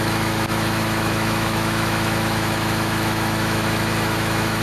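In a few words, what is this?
lawn mower engine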